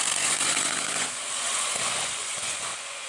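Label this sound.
race car engine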